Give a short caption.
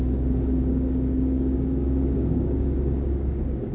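A road vehicle on the move: a steady low rumble of engine and road noise.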